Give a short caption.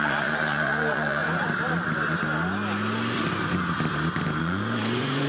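Audi Quattro rally car's turbocharged five-cylinder engine revving up and down in long swells, several times, as the car sits stuck off the road on grass trying to drive out. Voices of people around the car.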